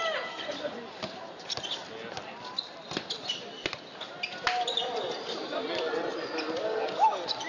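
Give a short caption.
A basketball bouncing on a hard court, with scattered sharp thuds at an irregular pace, under the voices of spectators chatting around it.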